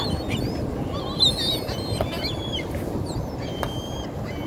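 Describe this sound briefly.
A flock of ring-billed gulls calling: many short, bending cries scattered throughout, over a steady low background rumble.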